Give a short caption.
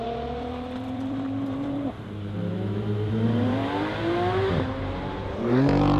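Nissan GT-R Spec V's 3.8-litre twin-turbo V6, breathing through a titanium exhaust and upgraded Y-pipe, accelerating hard through the gears.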